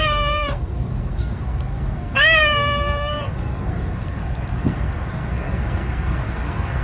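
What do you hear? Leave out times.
Black Persian cat meowing.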